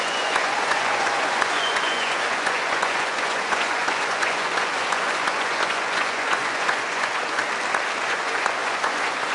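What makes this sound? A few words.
audience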